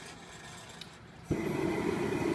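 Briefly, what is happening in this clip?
A couple of faint clicks.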